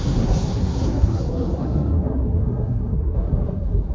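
A steady rushing, rumbling wind sound. Its high hiss fades about two seconds in and drops away about three seconds in, while the low rumble goes on.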